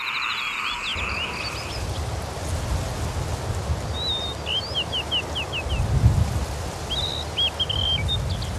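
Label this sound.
birds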